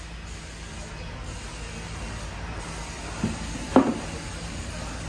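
Steady low rumble in the background, with two short wooden knocks about half a second apart near the middle, the second louder, as boards are picked up off the floor.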